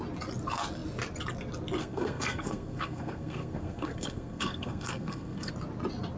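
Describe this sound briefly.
Close-miked chewing and biting of crispy fried pork skin: irregular crunchy crackles.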